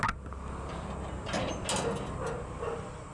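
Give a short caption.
Steel gate being unbolted and pushed open. There are two sharp metallic clanks of the bolt.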